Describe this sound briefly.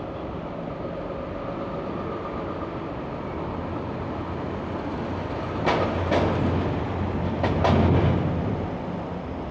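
A van driving slowly past at close range, its engine running and tyres rumbling over the paving.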